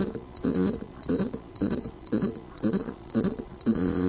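Seagate Barracuda hard drive with loose spindle-motor contacts on its circuit board: the spindle motor pulses and struggles, a low buzzing knock about twice a second, then a steady pitched hum from about four seconds in. It is the sound of a motor that can spin but cannot reach full speed because of the loose contacts.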